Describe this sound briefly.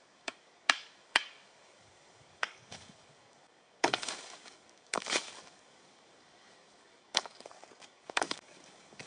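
A mattock chopping and scraping into stony clay soil while a pit is dug by hand. The strikes are sharp and come in clusters of several, with short pauses between them.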